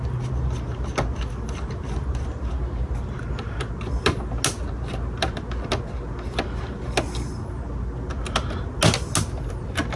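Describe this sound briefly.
Scattered clicks, taps and light rattles of plastic casing parts and small screws being handled and pulled apart as a DVD player is dismantled.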